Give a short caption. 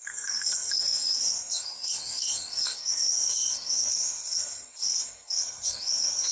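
Small birds chirping and twittering continuously in a high, busy chatter, with a few light clicks of a metal spoon.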